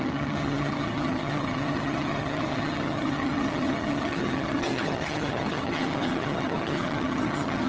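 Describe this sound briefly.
Diesel engines of a Cat 323D tracked excavator and a tipper truck running steadily, with a hiss and several sharp knocks and clatters as the excavator's bucket works soil and stones into the truck.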